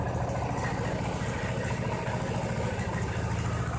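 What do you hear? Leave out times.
Ranch King garden tractor's newly swapped-in engine running steadily at idle on its test run.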